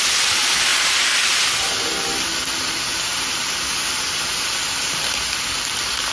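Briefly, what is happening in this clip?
Sliced pork and leek sizzling as they stir-fry in a hot wok, a steady hiss with a few light clicks.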